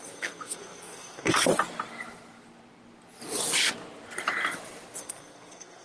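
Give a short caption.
Tool work cutting away part of a plastic car bumper: a few short scraping, cutting bursts.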